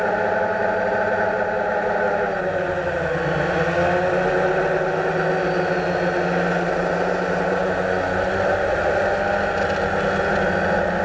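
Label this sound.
drone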